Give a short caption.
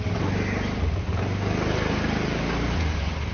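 Scooter engine running as it is ridden away through an alley and into traffic, its level shifting with the throttle, with other road traffic around it.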